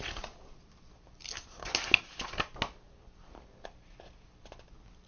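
Paper pages of a book being leafed through and turned, with papery rustling for about three seconds, loudest about one and a half seconds in, then a few faint soft rustles and ticks as the page settles.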